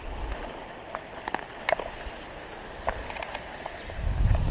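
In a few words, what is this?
footsteps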